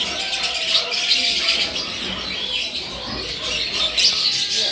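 Many small cage birds chirping and twittering at once, a constant overlapping chatter of short high calls.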